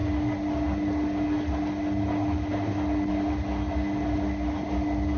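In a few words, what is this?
machine hum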